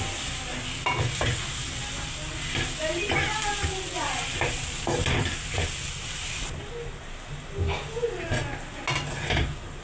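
A wooden spatula stirring and scraping mashed potato with fried onion in a stainless steel kadhai, knocking against the pan now and then, over sizzling oil. The sizzle drops away about two-thirds of the way through.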